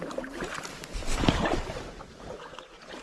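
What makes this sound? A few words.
fish splashing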